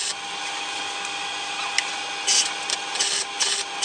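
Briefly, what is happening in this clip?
Electric arc welding on a car's steel floor pan.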